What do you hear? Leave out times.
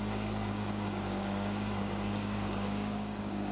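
1986 Lawn-Boy 5126 mower's two-stroke OMC F-380 engine running at a steady speed.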